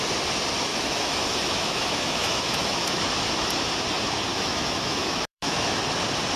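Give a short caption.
Ocean surf breaking on a beach.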